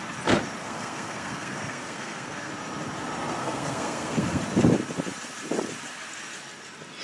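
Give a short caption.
Steady hum of a motor vehicle.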